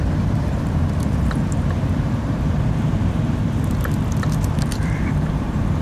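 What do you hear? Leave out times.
A steady low rumble, with faint scattered clicks and ticks over it.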